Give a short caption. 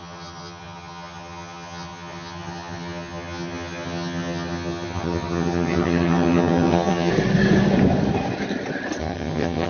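East Broad Top 1927 M-1 gas-electric motor car (doodlebug) running along the track, its engine sound growing steadily louder as it approaches.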